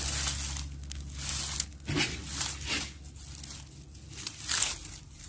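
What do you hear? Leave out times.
Dry grass and twigs burning in a small smoky fire, crackling and hissing in irregular bursts.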